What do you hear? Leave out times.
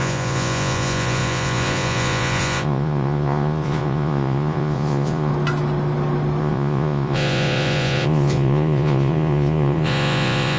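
Miller TIG welder's arc making a steady electrical buzz while welding sheet metal. Its tone changes abruptly several times.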